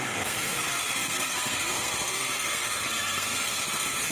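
Yamaha RD05-replica 250 cc racing motorcycle's two-stroke engine being revved: the revs fall away after a throttle blip, with a short pop about half a second in, then are held high and fairly steady, the pitch sagging slightly and climbing back near the end.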